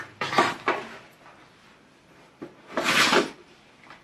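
Cardboard model-kit boxes being handled on a wooden table and in a shipping carton: a few short scuffs and taps in the first second, then a longer, louder cardboard scrape about three seconds in as the next box is drawn out.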